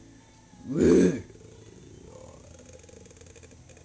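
A tiger roaring once, loud and short, about a second in, with fainter low sounds after it.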